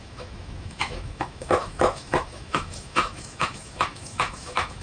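Kitchen knife cutting through sticky rice cake in a ceramic baking dish, the blade tapping the bottom of the dish in a run of light clicks, about three a second, starting about a second in.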